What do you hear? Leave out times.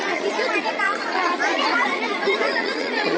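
Many children's voices chattering at once, overlapping into a steady, continuous babble with no single voice standing out.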